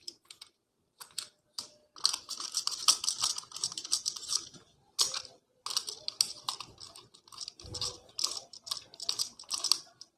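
Small screwdriver tightening the brass terminal screws on a plastic switch board: a quick, irregular run of small metal clicks and scrapes, with short pauses between screws.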